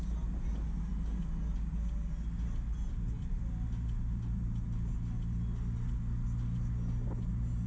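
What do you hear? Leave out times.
A JAC truck's engine running under way, a steady low drone with road noise.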